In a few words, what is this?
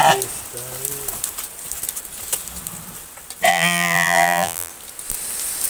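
sheep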